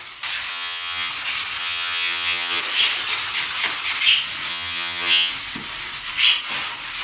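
A 220-grit sanding sponge rubbed back and forth by hand over dried wall putty: a dense, scratchy hiss of quick strokes that starts about half a second in, with a slightly stronger stroke about once a second.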